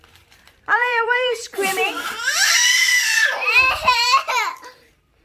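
A baby squealing and screaming in short high-pitched calls, with one long shrill scream about one and a half seconds in.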